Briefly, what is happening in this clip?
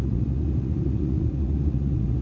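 Steady low rumble of cabin noise inside a Boeing 777-300ER airliner in flight: engine and airflow noise, loud and unchanging.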